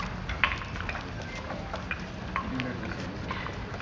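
Footsteps of people walking in wooden geta sandals on a paved street: irregular hard clacks, about three a second.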